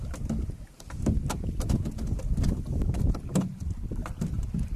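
Gusty wind rumbling on the microphone aboard a small boat at sea, with scattered small clicks and a louder knock about three and a half seconds in.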